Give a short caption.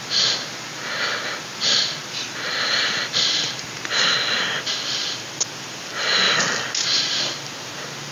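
A sleeping basset hound breathing through her nose in faint, short, irregular puffs while she dreams.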